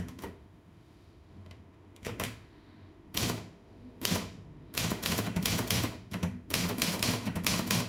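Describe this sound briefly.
Litton Royal 203 manual portable typewriter being typed on: quick runs of key strikes.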